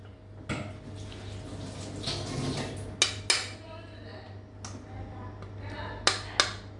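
A metal serving spoon scooping biryani out of a metal cooking pot onto a plate: soft scraping with a handful of sharp clinks of the spoon against the pot, two close pairs of them about two and a half and six seconds in, over a steady low hum.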